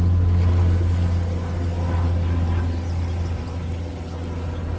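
A low engine drone, steady in pitch, slowly fading away.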